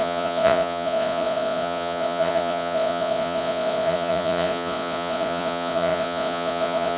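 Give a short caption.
LG canister vacuum cleaner running steadily with a constant high motor whine while it sucks over a tiled floor.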